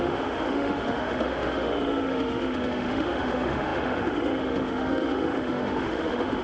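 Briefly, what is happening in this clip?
Off-road vehicle engine running continuously on a trail, its pitch rising and falling as the throttle changes.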